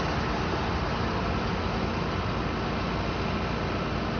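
Steady low hum of a stationary horizontal bandsaw's hydraulic log-handling machinery running as a log is turned on the loader, with no distinct knocks or impacts.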